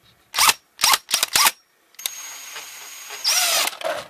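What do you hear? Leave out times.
Electric drill with a 9/64-inch bit boring a small hole in the plastic shell of a VHS cassette.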